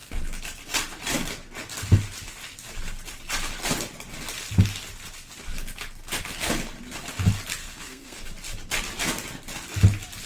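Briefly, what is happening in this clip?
Panini Prizm basketball trading-card pack wrappers being torn open and crinkled by hand, one pack after another, with constant crackling.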